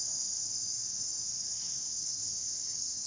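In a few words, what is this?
insects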